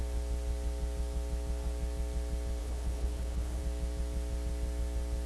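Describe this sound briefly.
Steady electrical mains hum, a low buzz with a fast, even pulsing in level, with no other sound coming through.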